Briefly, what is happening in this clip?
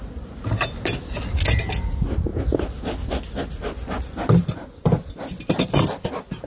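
Handling noise.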